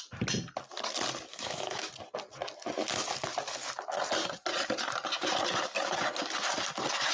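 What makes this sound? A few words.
shrink wrap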